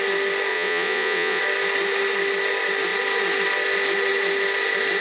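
CNC milling machine spindle whining steadily as a small end mill cuts the copper off a copper-clad PCB. Beneath the whine, a lower tone rises and falls about twice a second.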